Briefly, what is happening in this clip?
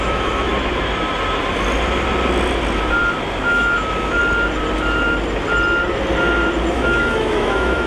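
Heavy bulldozer's diesel engine running steadily, with its reversing alarm beeping over it in an even series.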